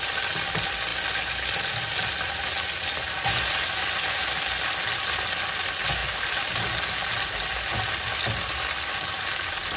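Hot oil sizzling steadily in a nonstick frying pan with garlic and fermented black beans as slices of bitter melon (ampalaya) are dropped in, with a few faint soft knocks.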